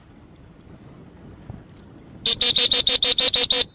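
A rapid series of about ten short, identical pitched beeps, just over a second long, about two and a half seconds in.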